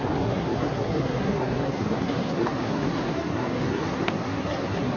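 Steady rush of river water running over gravel shallows, with a few faint ticks.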